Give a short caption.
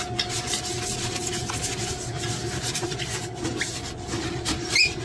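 Paper towel wiped over a glittered tumbler with 91% rubbing alcohol, cleaning it before its final coat: faint, uneven rubbing and swishing. A few sharp clicks come through.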